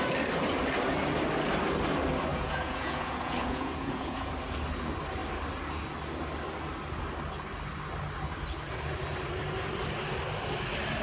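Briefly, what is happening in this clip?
Diesel engine of a livestock transport truck running steadily, with people talking in the background.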